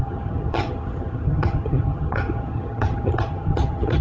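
Bubbles of a silicone pop-it fidget toy being pushed in by fingers, popping with about five sharp, irregularly spaced clicks, along with a few soft low thumps from handling the toy.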